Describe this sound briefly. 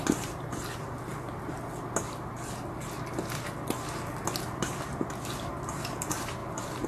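Cubed Korean radish being tossed by hand with chili flakes in a stainless steel bowl for kkakdugi.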